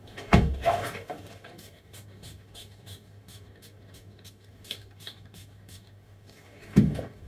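Barrier spray can hissing onto the skin around a stoma: one longer spray about half a second in, then a run of short puffs, about two or three a second.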